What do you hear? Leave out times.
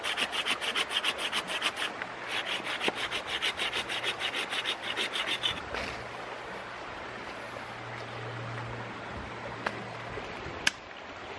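Bahco folding saw cutting through a branch with fast back-and-forth strokes, in two spells with a pause between, over the steady rush of a creek.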